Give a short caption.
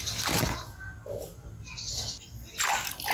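A series of short water splashes at the surface of a pond where a bamboo fishing rod's hook line lies.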